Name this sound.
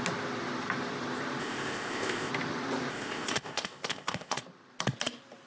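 knocks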